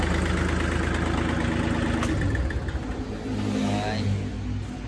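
Kubota L4018 tractor's diesel engine running steadily. About two seconds in there is a short click, and the engine note changes and settles slightly lower.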